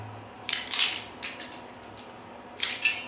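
Hand-held self-adjusting automatic wire stripper being worked: two short metallic clacks of its spring-loaded jaws and handles, about half a second in and again near the end.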